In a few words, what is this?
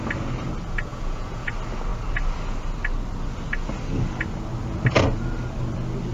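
turn signal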